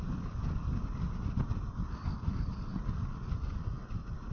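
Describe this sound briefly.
Wind buffeting the helmet microphone of a rider on a Yamaha Xmax 300 maxi scooter at road speed.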